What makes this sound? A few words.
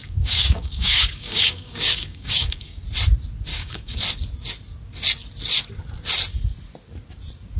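broom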